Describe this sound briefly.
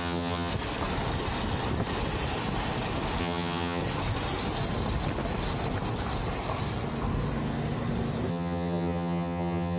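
Steady, loud rushing noise of a car on the move, its road and wind noise buffeting the phone's microphone.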